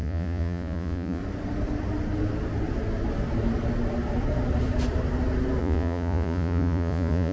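Azur (MPM-10) rubber-tyred metro train heard from inside the car while running: a steady loud low rumble, with a motor whine that climbs in pitch as the train gathers speed.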